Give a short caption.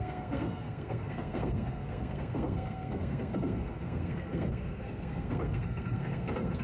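Kintetsu 22000 series electric train running, heard from inside the car. A motor whine slowly climbs in pitch as the train gathers speed, and the wheels click over rail joints.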